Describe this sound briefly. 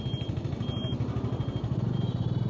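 Motorcycle engine running on the road.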